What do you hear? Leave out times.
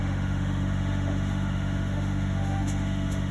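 Farm tractor engine running steadily at low speed while pulling a wagon, a low, even drone with no change in pitch.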